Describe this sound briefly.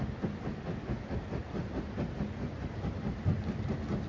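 Saxon VI K narrow-gauge steam locomotive 99 1715-4 chuffing in a quick regular beat as it works its train past, the chuffing growing louder as it comes closer.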